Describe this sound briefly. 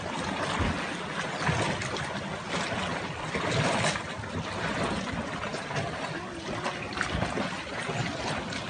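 Sea water washing and sloshing against a rocky shoreline: a steady, noisy wash with irregular low rumbles.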